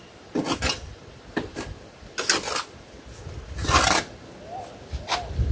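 Mason's trowel faintly scraping and tapping mortar on hollow clay bricks in short strokes, with a longer scrape about three and a half seconds in.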